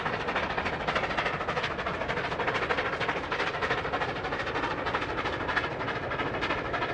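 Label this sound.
steam locomotive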